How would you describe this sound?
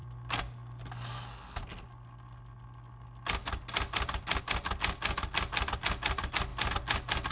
Sound effects > Other mechanisms, engines, machines
COMType Sears Electric Twelve, Repetitive Patterns ShaneVincent MKH416 20250519
Repetitive 3-stroke patterns on a Sears Electric Twelve typewriter. Microphone: Sennheiser MKH-416 Microphone Configuration: Mono Recording Device: Zoom H8 Handy Recorder